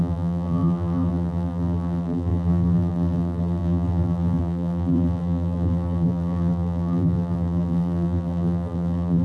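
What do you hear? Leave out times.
Road and engine noise of a vehicle cruising at about 70 mph, heard from inside the cab: a steady low rumble of tyres on asphalt with a faint constant hum.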